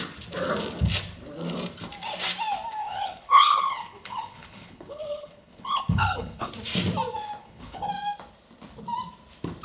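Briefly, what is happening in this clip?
Vizsla puppies in a litter whining and yipping, many short cries that rise and fall in pitch, overlapping one another, with a few dull thumps.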